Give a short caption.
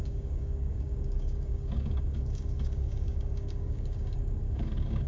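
Car running slowly, heard from inside the cabin.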